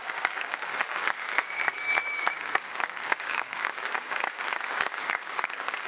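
Audience applauding steadily, dense hand-claps throughout, with a whistle that rises and holds at the start and a short higher whistle about one and a half seconds in.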